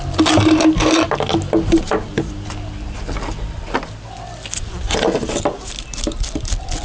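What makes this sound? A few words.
shaken bottle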